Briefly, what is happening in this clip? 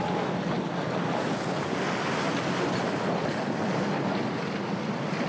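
Wind buffeting the microphone over rushing and splashing sea water around sailing yachts in choppy water.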